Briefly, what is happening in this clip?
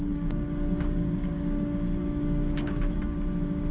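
Volvo excavator's diesel engine running steadily, heard from inside the cab as a constant hum with a few higher tones coming and going and a few brief clicks as the arm and bucket work.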